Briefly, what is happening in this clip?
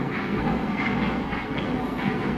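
A steady mechanical rumble with a fast, regular clatter running through it.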